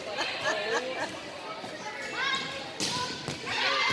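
Girls' voices calling out during a volleyball rally, with one sharp smack of a volleyball being hit about three seconds in.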